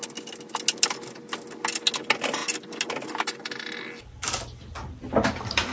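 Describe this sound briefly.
Small metal clicks and clinks of a hex key and screw being worked into the swingarm pivot of an electric scooter.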